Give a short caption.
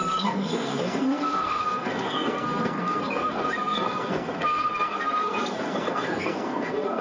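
Narrow-gauge train heard from an open passenger coach: wheel flanges squeal in a high, steady tone as the train rounds a curve, with brief breaks, over the continuous rumble and clatter of the wheels on the track.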